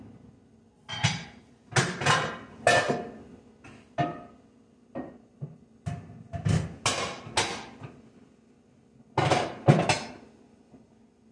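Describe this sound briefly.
Kitchen clatter: irregular knocks, clinks and bangs of dishes, utensils and cabinet doors being handled at a counter, coming in clusters with short pauses between.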